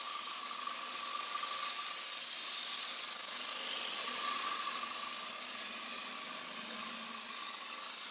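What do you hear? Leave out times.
Giddings & Lewis PT1800 CNC horizontal boring mill running.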